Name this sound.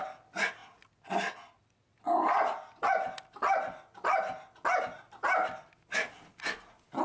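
dog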